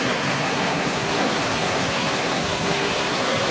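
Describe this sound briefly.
Mountain creek rushing over rocks.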